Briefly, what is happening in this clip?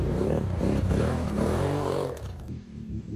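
Can-Am Renegade 1000 quad's V-twin engine revving hard close by, the pitch rising and falling several times as the throttle is worked through mud.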